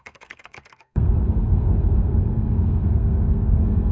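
A quick run of keyboard-typing clicks, about ten in a second and a half, stops abruptly. About a second in, loud, steady road noise of a car driving on a highway cuts in, low and rumbling, with a faint steady hum.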